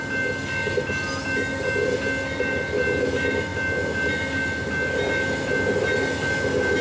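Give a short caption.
Amtrak diesel locomotive's K5LA air horn sounding as the train departs.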